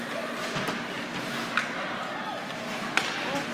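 Ice hockey play: four sharp clacks of sticks and puck on the ice, about a second apart, over steady arena background noise and spectators' chatter.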